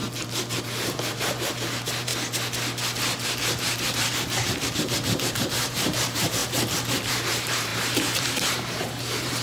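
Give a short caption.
Damp cloth rubbed rapidly back and forth over wet photocopy paper glued to cotton canvas on a rigid board, a steady scrubbing that wears the paper away to leave only the transferred ink.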